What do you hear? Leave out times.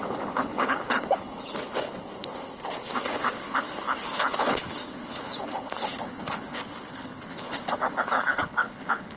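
A flock of chickens clucking in short calls that come in bunches.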